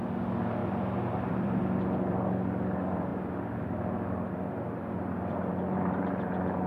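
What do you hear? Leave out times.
Light single-engine piston propeller plane climbing out after takeoff: a steady engine-and-propeller drone whose pitch slowly shifts.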